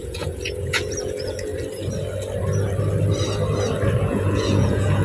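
Smooth-coated otters giving faint, short high chirps as they swim off. Under them runs a low steady hum that grows steadily louder.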